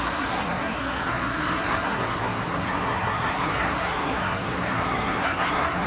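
Steady road traffic noise, an even continuous hiss without distinct events.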